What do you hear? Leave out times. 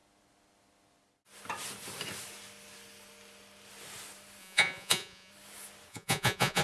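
A steel bench vise being worked around a wooden block.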